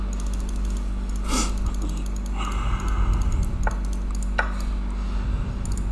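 Scattered clicks of a computer mouse and keyboard, a quick run of them followed by a few single sharper clicks, over a steady low electrical hum.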